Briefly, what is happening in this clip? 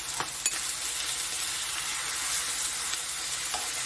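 Starch-coated enoki mushrooms sizzling steadily in oil in a nonstick frying pan on low heat, with a few light clicks of a wooden spoon and tongs against the pan as the sauce is spread.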